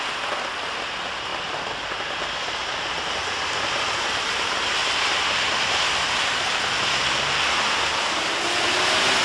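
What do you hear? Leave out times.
Heavy rain and road traffic on a soaked street: a steady wash of rain with the hiss of tyres on the wet road.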